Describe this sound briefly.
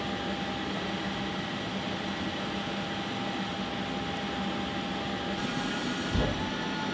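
Steady aircraft turbine drone with a constant whine, holding even throughout.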